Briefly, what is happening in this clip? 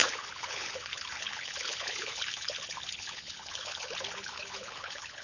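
A cast net with fish in it splashing as it is pulled out of shallow water.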